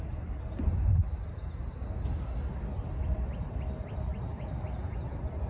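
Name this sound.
bird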